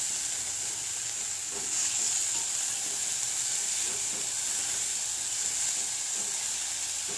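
Fenugreek leaves and brinjal pieces sizzling steadily in hot oil in a kadai as they are stirred, with a steel spoon scraping the pan now and then.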